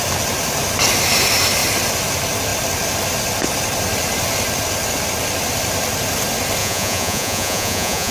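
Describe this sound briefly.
Steady low hum of an idling vehicle engine under a constant background hiss.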